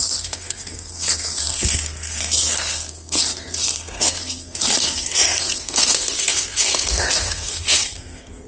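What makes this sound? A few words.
footsteps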